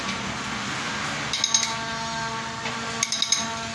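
Cone-shaped pipe reamer turned by hand in the end of a metal pipe clamped in a bench vise: metal scraping and clinking, with a cluster of sharp clicks about every second and a half as the handle is worked.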